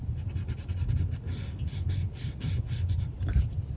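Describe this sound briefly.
Paper tortillon rubbing over graphite on a paper tile, blending and softening the shading: faint, irregular scratchy strokes.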